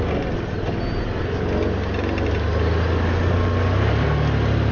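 Chevrolet Colorado pickup's engine running at low revs as the truck crawls over a rutted sandy trail, with a steady low drone. The revs rise a little about four seconds in.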